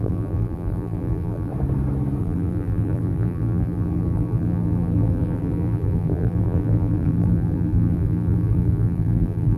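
Ford F-350's 6.8-litre V10 gas engine idling steadily through its factory exhaust with the catalytic converters removed, giving a deep, even rumble.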